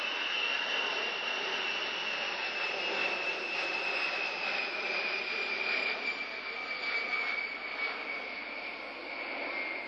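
The eight jet engines of a Boeing B-52 Stratofortress on a low flyby: a loud, steady rush of jet noise with a high whine that slowly falls in pitch as the bomber passes and draws away, getting quieter near the end.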